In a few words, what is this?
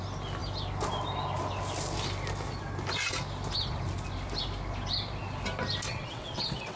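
spade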